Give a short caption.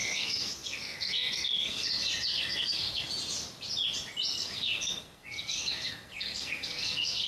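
Many small songbirds chirping and singing together in a busy morning chorus.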